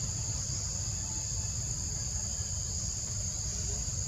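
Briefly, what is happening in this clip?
Steady, shrill chorus of insects holding two constant high pitches, over a low rumble.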